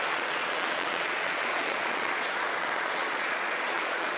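A few dozen people clapping steadily in a church.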